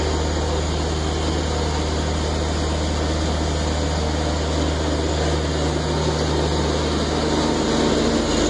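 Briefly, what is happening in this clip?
Steady engine drone of a 1959 26-foot steel trawler underway, heard from inside the wheelhouse: a deep, even hum that holds constant throughout.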